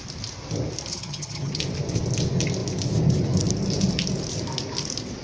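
Rain falling with scattered drop ticks, and a low rumble of thunder that swells about one and a half seconds in and fades toward the end.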